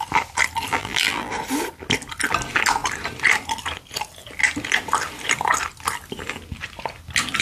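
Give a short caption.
Close-miked eating of spicy whelk, cucumber and noodle salad.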